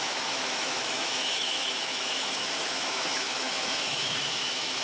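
Bubble-water filling and capping machine running: a steady, unbroken mechanical whir with a hiss and a few faint steady tones.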